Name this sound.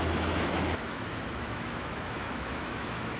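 traffic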